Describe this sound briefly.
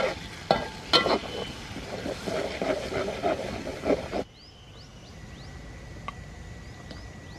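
Ground chili paste sizzling and crackling in hot oil in a wok.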